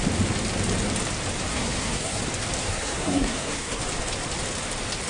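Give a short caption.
Steady heavy rain hissing.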